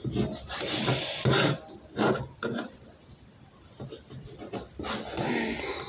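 Kitchen knife cutting tomatoes on a plastic cutting board: scraping strokes and knocks of the blade against the board, the sharpest knock about a second in.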